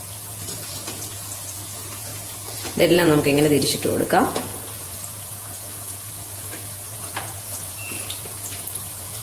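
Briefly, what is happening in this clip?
Green gram pakodas deep-frying in hot oil in a wok: a steady sizzle.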